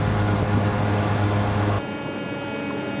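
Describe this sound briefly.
Petrol pump motor humming steadily while fuel is dispensed.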